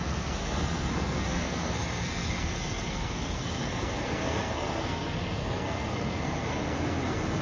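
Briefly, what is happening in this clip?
GO Transit commuter train of bilevel coaches rolling past below, cab car leading: a steady, loud rumble of the moving train.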